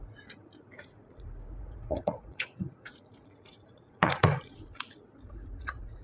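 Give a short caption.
Close-miked eating of snail curry by hand: wet chewing and short sucking slurps as snail meat is sucked from the shells.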